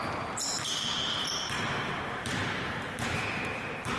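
Basketball game on an indoor court: the ball bouncing and sneakers squeaking, with short high squeaks about a second in and again near three seconds, over a steady hubbub of the gym.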